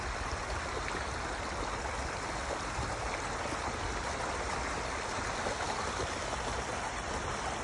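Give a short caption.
Storm runoff rushing steadily along a shallow channel of flowing rainwater over grass and fallen leaves.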